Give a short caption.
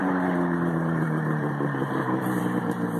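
A quad's engine, an Arctic Cat 550 in a Polaris, runs steadily as the quad drives across the field.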